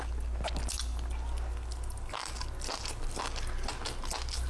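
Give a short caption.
A person biting and chewing grilled skewered food, with many sharp crunches and wet chewing throughout.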